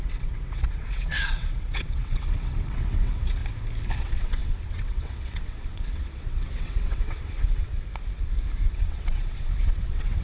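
Wind rumbling steadily on the microphone, with scattered light clicks and taps throughout.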